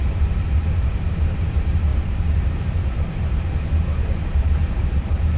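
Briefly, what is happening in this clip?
Steady low rumble inside an Airbus A320 cockpit while the aircraft stands still.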